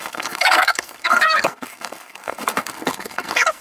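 A woman's short, high-pitched nervous vocal sounds, three brief bursts, among the crackling and rustling of packaging as she opens a box.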